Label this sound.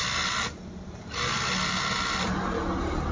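overlock machine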